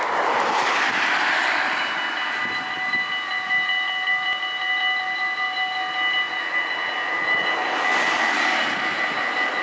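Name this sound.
crossing bells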